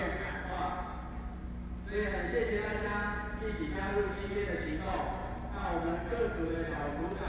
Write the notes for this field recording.
Protest against nuclear power, Zoom H4n+ Soundman OKM II